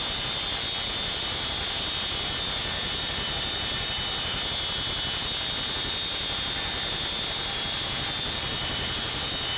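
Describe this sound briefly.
CH-47 Chinook twin-turbine helicopter in flight, heard from inside the cabin with the rear ramp open: a loud, steady high whine over a dense roar from the engines, rotors and drive train.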